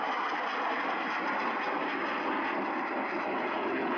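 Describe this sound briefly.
Twin Klimov RD-33 turbofans of a MiG-29 fighter in a display flypast.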